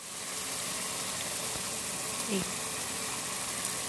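Water simmering in a pot of steaming meatballs, a steady hiss that is briefly lower at the start. About two and a half seconds in, a short low vocal sound from a person, the loudest moment.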